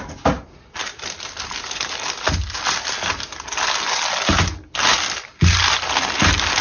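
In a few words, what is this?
plastic bag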